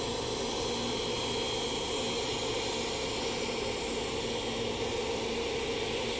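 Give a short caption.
Boeing 777-200ER's twin turbofan engines running together during a ground run-up.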